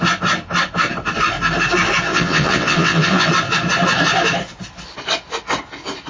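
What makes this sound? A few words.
file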